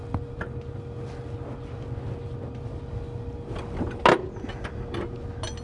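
Wrench working the locking nut on a conveyor belt tension adjuster, with scattered light metallic clicks and one sharp clank a little over four seconds in as the nut is broken loose. A steady hum runs underneath.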